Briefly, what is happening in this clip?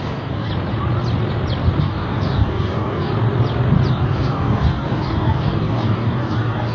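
An animal chirping steadily.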